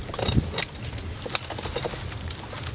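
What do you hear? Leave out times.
Date palm fronds rustling and crackling as thorns are cut from them with a small sharp hand blade.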